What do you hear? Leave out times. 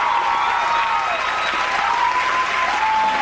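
Theatre audience applauding steadily, with a few long gliding pitched tones heard over the clapping.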